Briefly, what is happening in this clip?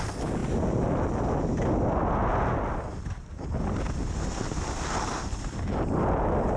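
Wind buffeting the microphone along with the hiss and scrape of skis on groomed snow.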